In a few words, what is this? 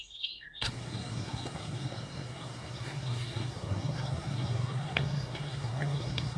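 birds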